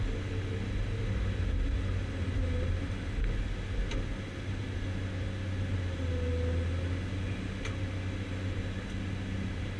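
Caterpillar 345C UHD demolition excavator heard from inside its cab: the diesel engine runs steadily under a low hum, and a hydraulic whine dips and rises as the boom and the scrap shear move. A few sharp ticks sound about a third of the way in and again about two thirds in.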